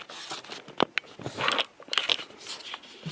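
Handling noise: rustling and crinkling with a few sharp clicks and knocks as the camera is picked up and turned, the loudest click about a second in.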